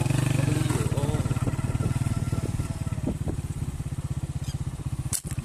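Motorcycle engine running at a steady speed, a rapid even beat of firing pulses, with a brief sharp drop in level about five seconds in.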